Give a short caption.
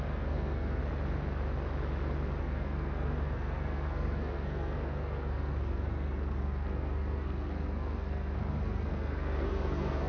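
Steady drone of a paramotor's engine and propeller under a paraglider wing, mixed with wind rushing over the microphone.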